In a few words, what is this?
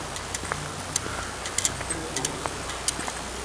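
clicks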